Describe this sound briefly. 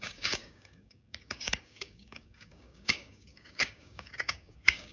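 Hoof knife paring the sole and frog of a horse's hoof: irregular short cutting and scraping strokes, with a few longer scrapes.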